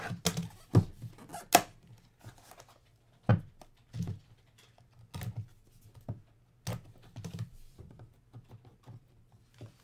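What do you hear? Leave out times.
Hands opening a sealed trading-card box: wrapping tearing and crinkling in several stretches, mixed with irregular knocks and thunks of the cardboard boxes being handled on the table.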